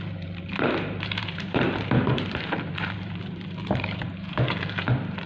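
A spoon stirring a thick bread-and-potato mixture in a bowl, clicking and scraping against the side of the bowl at irregular moments. The sharpest knocks come about a half and one and a half seconds in.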